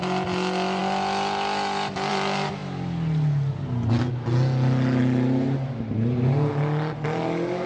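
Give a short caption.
A car doing a burnout: its engine held at high revs while the rear wheels spin in clouds of tyre smoke.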